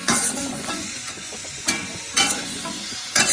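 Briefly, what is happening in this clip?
A metal spatula scrapes and knocks against a stainless steel wok as vegetables are stir-fried, in a few sharp strokes. A faint sizzle runs underneath.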